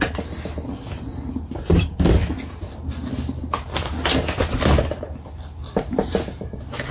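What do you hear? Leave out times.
Handling noises on a tabletop: several sharp knocks and taps as resin model parts are put down and a large book is opened and laid flat, with paper rustling between.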